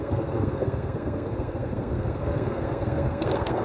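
A motor vehicle engine running at a steady speed, a constant drone over a low rumble of road noise, with a few faint short ticks near the end.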